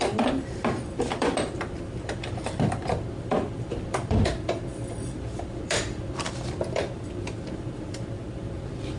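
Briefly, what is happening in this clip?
Plastic and metal frame parts of a Graco Slim Spaces baby swing knocking and clicking together as they are handled and fitted during assembly: a run of irregular taps and clicks.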